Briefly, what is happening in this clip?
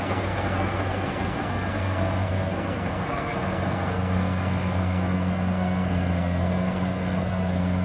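Rice combine harvester working in the field: its diesel engine runs steadily under load, with the rattle and whirr of the cutting and threshing machinery over it. The engine drone dips briefly a few times but never stops.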